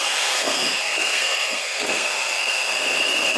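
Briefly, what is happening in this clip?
Handheld electric mixer starting up and running steadily, its beaters whipping softened cream cheese, sugar and vanilla in a glass bowl, with a constant motor whine.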